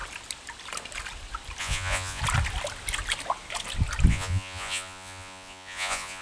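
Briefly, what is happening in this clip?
Water splashing and sloshing in a shallow paddling pool as a husky wades and paws at floating water balloons and toys, with many small splashes. Low thuds come a few times.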